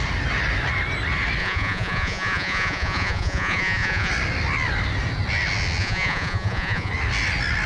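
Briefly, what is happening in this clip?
Dawn chorus of waterbirds on a lake: many birds calling over one another without a break, with geese honking among them.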